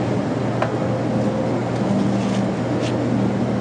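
Steady kitchen ventilation drone with a low hum, with a few sharp taps of a chef's knife on a plastic cutting board, the clearest just under a second in.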